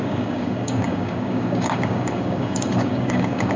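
Scattered clicks of a computer mouse and keyboard, a handful of sharp irregular clicks over a low steady hum.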